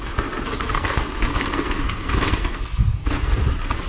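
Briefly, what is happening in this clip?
Propain Tyee mountain bike riding fast down a dirt trail: tyres rolling over dirt and dry leaves and the bike rattling over bumps, in a continuous rushing noise that swells and dips, with wind buffeting the camera microphone.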